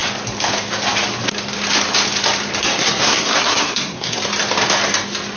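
Aluminum foil crinkling and crackling as it is peeled off a foil pan and crumpled in the hands, a quick irregular run of crackles.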